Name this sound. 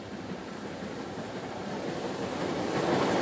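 steam train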